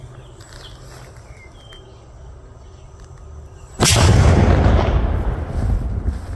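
A large firecracker (Polenböller) going off about three and a half seconds in: one sharp, very loud bang followed by a rumbling echo that dies away over the next few seconds.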